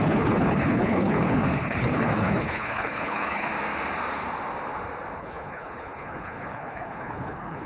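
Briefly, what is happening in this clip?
Wind rushing over the microphone, with road rumble, while riding an electric scooter. The noise is loud and steady.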